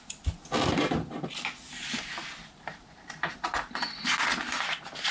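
Pages of a printed catalogue being handled and turned: soft paper rustling with a few crisp clicks, loudest about a second in and again near the end.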